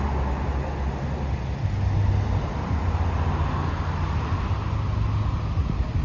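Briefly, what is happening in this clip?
Road traffic: a steady low rumble of cars.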